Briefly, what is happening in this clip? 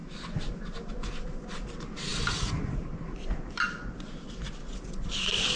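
Handling noise of a cable and heat-shrink tubing: rubbing and light clicks as the tube is slid along the cable.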